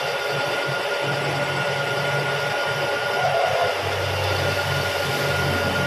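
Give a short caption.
Milling machine drilling a 1-inch hole through a ball hammer head, its spindle running steadily with a high whine over a low hum.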